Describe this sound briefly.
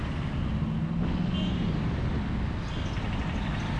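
Town road traffic heard from a moving bicycle: a steady low rumble of passing vehicles, with horns beeping several times.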